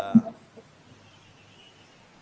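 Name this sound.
cough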